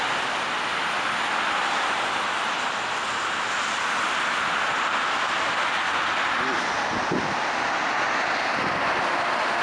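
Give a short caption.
Continuous noise of tyres and engines from cars and trucks passing on a multi-lane expressway.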